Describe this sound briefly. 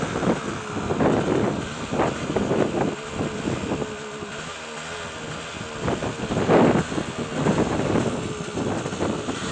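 Yamaha RX100's two-stroke single-cylinder engine running just after a kick start, revved again and again so that its pitch rises and falls.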